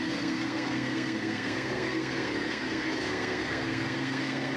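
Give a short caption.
Bandit Intimidator 15XP drum wood chipper running steadily while chipping dead limbs and leaves.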